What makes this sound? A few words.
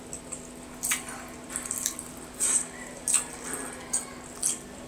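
rooster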